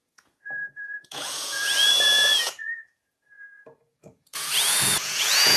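Cordless 24-volt brushless drill backing out screws from a battery case lid. It runs in two short bursts, each a whine that rises as the motor spins up and then holds, the second with a few quick rises as the trigger is squeezed again. A faint steady high whine comes before and between the bursts.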